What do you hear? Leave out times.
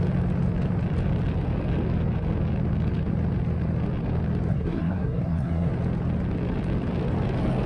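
Motorcycle engine running steadily at a cruising pace, under a dense rush of wind and road noise.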